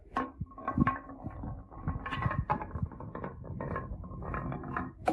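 A marble rolling down a carved wooden serpentine track, with a steady rolling rumble and many irregular knocks as it strikes the walls of the bends. A couple of sharp impacts come near the end.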